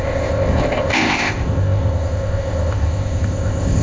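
Yanmar ViO50 mini excavator's diesel engine running steadily under load with a steady whine over it, as the bucket works a narrow trench in clay. About a second in, a short, loud, hissing burst stands out above the engine.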